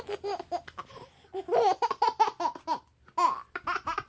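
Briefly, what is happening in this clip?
A baby laughing in repeated runs of short, quick, high-pitched laughs with brief pauses between the runs.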